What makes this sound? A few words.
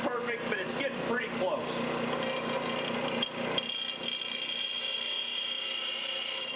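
bench grinder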